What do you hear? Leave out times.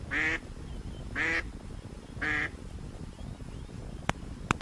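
Live decoy duck quacking.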